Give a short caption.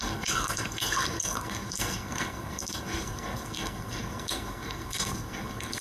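Close-up chewing of rice and rohu fish curry eaten by hand.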